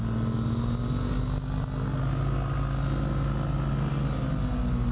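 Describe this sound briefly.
Rotax engine of a Quad City Challenger ultralight running as the aircraft taxis in a ground turn.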